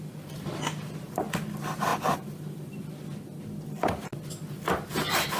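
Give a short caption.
Wavy crinkle-cut knife chopping a rolled pastry log into pieces on a wooden board: several sharp knocks of the blade striking the board.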